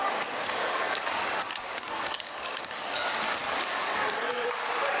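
Basketballs bouncing on a hardwood gym floor, with a few short high-pitched sneaker squeaks, in an echoing hall.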